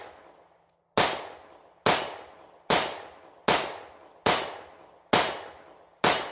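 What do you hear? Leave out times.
Springfield Hellcat 9mm pistol firing steel-case ammunition in slow rapid fire.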